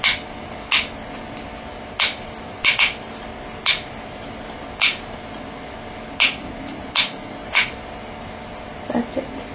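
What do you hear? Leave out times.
Sharp plastic clicks from the twist dial on the base of a Sure Maximum Protection cream antiperspirant stick, turned notch by notch. This is first-use priming, winding the cream up to the holes in the top.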